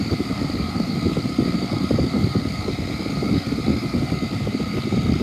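General Electric AEM08FLM1 window air conditioner running: a steady whoosh of air with a rough low hum, and a few thin, steady high tones over it.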